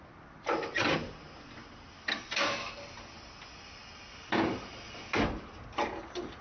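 Ricon K-series hydraulic wheelchair lift platform unfolding, giving a series of sharp metal clunks and knocks, about eight, spaced unevenly, some in close pairs.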